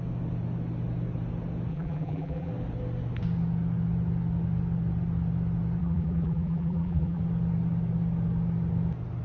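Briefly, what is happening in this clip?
A steady low mechanical hum under faint background noise.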